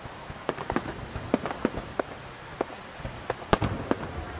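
Starmine fireworks finale: a rapid, irregular string of aerial shell bursts, about fifteen sharp bangs, the loudest about three-quarters of the way through.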